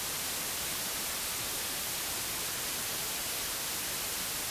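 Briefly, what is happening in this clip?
Loud, unchanging static hiss like white noise, brighter in the high range, with no engine, motor or wind rise and fall in it.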